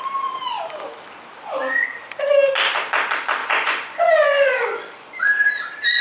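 Puppy whining in falling whimpers, with a quick run of about eight sharp clicks about two and a half seconds in.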